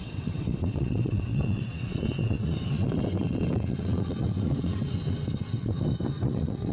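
Double-stack intermodal container cars of a freight train rolling past: a heavy, steady rumble of steel wheels on the rails, with thin high-pitched wheel squeal running over it.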